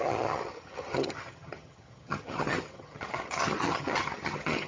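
Cardboard parcel box and its packing being opened by hand. A tearing sound runs through the first second, a click follows, then dense crackling and rustling from about halfway that grows louder toward the end.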